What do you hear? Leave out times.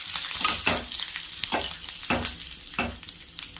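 Hot oil sizzling in a small aluminium pan as a tempering of dried red chillies, curry leaves and panch phoron spices fries and splutters, with many small crackling pops.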